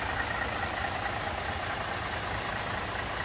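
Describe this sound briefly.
Mercedes-Benz 3031 tipper truck's diesel engine idling steadily.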